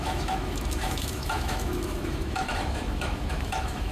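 Water splashing and trickling on wet concrete during an outdoor hose bath, a steady crackling hiss, with a few short squeaks scattered through it.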